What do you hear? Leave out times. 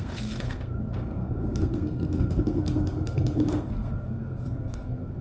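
Scratchy rubbing strokes and small clicks of a decor transfer sheet being rubbed down onto a surface. A letter is being worked to get it to release from its backing, and it will not come off.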